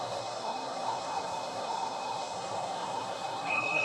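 Hair dryer blowing steadily on the inverter's temperature sensor. Near the end a steady high-pitched beep starts: the inverter's high-temperature alarm as the sensor reaches 80 °C.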